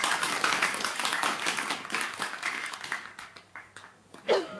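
Audience clapping that dies away over about three seconds, followed near the end by a brief voice-like call.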